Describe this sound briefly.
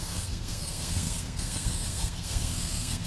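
The 1968 Chevrolet El Camino's engine is running at a steady, lumpy idle heard at the exhaust.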